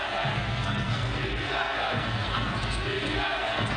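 A basketball being dribbled on a hardwood arena court, over the steady murmur of an arena crowd.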